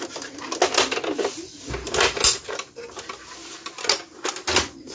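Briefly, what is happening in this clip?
Irregular clicking and clattering of the plastic housing of an Epson L361 inkjet printer as its snap-fit locks are pried open with a screwdriver and the casing is handled, with a few duller knocks.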